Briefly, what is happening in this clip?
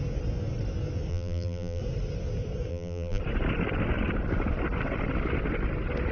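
Deep, steady rumble of a nuclear explosion's blast.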